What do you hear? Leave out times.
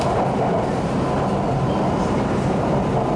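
Shanghai Metro Line 9 train running at speed, heard from inside the carriage: a steady rumble with a faint, even whine and a few light ticks.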